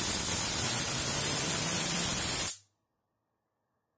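Loud, steady high-voltage arc discharging from a pair of homemade PVC-and-foil capacitors charged by a ZVS driver. It cuts off suddenly a little under three seconds in.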